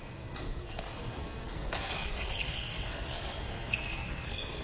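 Badminton rally: a couple of sharp racket strikes on the shuttlecock, then sneakers squeaking on the wooden court floor, over a steady low rumble.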